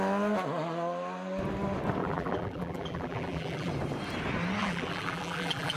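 Rally car's turbocharged engine revving hard as it passes, its pitch dipping at a quick gear change and climbing again. About a second in, the sound cuts to a second rally car coming on at speed, heard as a rumbling, wind-blown noise with a faint engine note, and a few sharp clicks near the end.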